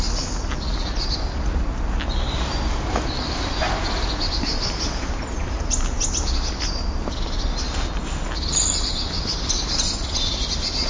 Walk at sunrise through Blumenthalstraße. Birds, a pedestrian, a bicycle passing, pupils meeting in front of a school.
Cologne, Germany, January 2014